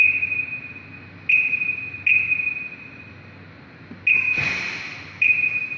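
Fire alarm control panel keypad beeping as its buttons are pressed, five short single-pitch beeps at uneven intervals, each fading quickly, while a detector allocation is keyed in. A brief rustling noise comes just after the fourth beep.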